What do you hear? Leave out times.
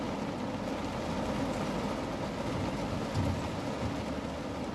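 Heavy rain drumming steadily on a car's roof and windshield, heard from inside the cabin.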